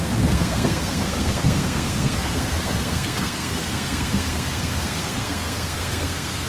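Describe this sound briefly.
Steady rain hissing, with low, irregular rumbling underneath.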